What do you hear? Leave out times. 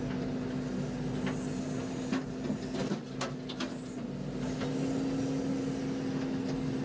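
JCB backhoe loader's diesel engine running steadily, heard from inside the cab.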